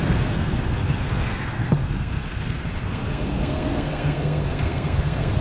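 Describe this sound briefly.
Wind rushing hard over a helmet camera's microphone in paraglider flight, a steady low buffeting.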